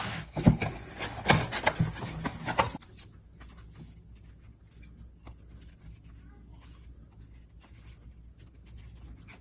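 Trading cards rubbing and sliding against each other as a stack is handled, with a few sharper flicks. About three seconds in it drops to quiet handling with only faint ticks.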